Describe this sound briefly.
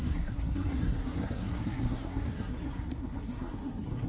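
Steady low rumble of wind and water around a boat.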